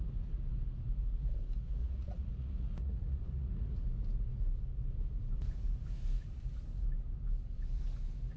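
Steady low rumble of a car driving, heard from inside the cabin as it travels along a snow-covered road.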